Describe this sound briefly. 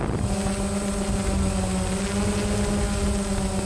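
DJI Phantom quadcopter's motors and propellers buzzing steadily as it hovers, heard through its own onboard camera with wind rushing over the microphone.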